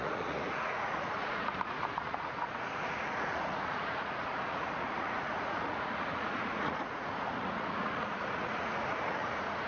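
Road traffic noise: a steady wash of passing cars, swelling and easing as vehicles go by, with a few light clicks about one and a half seconds in.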